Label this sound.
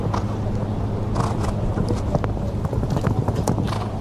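ambient noise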